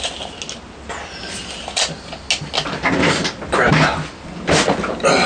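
Small parts and wrapping being handled on a workbench: rustling with a series of sharp clicks, the loudest about two seconds in and twice more near the end.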